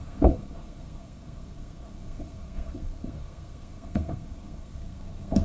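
A few sharp metallic clanks and clicks of a wrench and pliers against a chrome faucet valve body. The loudest comes about half a second in, with others near four and a half and five and a half seconds in, over a faint steady hum.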